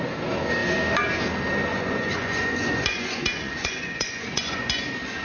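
Freshly cast steel latch cluster clinking and knocking as it is pried and shaken out of the moulding sand: a string of sharp metallic clinks, most of them close together in the second half.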